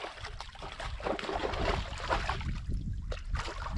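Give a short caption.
Shallow lake water splashing and sloshing at a rocky edge as a dog wades in it, irregular and getting louder, over a low rumble of wind on the microphone.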